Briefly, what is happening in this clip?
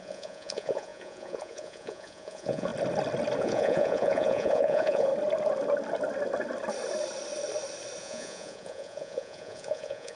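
Scuba diver breathing through a regulator underwater, heard through the camera housing: a short hiss on each inhale and a longer bubbling rush on each exhale.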